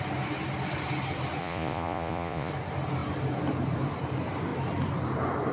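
MTR M-Train running at speed, heard from inside the carriage: a steady rumble of wheels on rail with a low motor hum.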